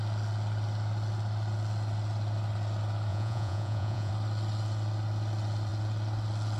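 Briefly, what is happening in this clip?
International 1256 tractor's turbocharged six-cylinder diesel engine running steadily under load, with the New Holland 790 forage harvester working as it chops standing corn. The sound is a loud, even drone with a strong low hum.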